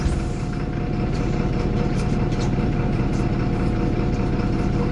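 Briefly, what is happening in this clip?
MAN D0826 LUH12 inline-six turbo diesel of a 1998 MAN NL223 city bus heard from inside the cabin.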